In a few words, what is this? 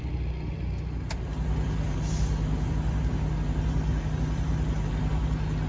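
engine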